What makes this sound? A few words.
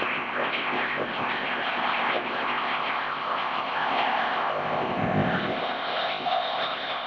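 jet airliner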